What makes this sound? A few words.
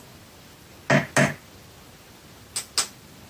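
ignition coil pack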